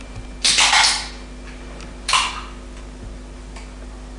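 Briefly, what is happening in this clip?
Aluminium drink cans snapping open.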